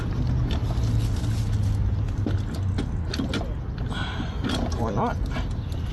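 Scattered light clicks and knocks as the loosened cylinder head of a Fiat Abarth engine is worked by hand to lift it off the block, over a steady low hum.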